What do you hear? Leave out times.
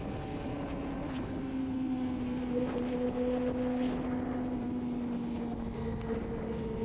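Suzuki GSX-R600 inline-four engine running at steady cruising revs, with wind noise on the microphone.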